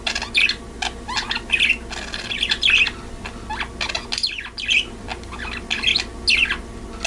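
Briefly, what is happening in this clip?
Pet budgerigars chattering: a continuous run of short chirps and warbles.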